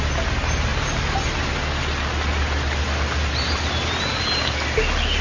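Heavy rain falling steadily, with scattered drops plinking nearby. From past the middle a bird chirps a few short calls over the rain.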